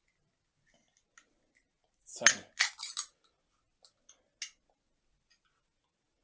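Aluminium drink can, a 250 ml Espresso Monster Espresso and Milk, opened by its ring-pull tab: a sharp snap about two and a half seconds in with a short hiss straight after. A few small metallic clicks from the tab follow.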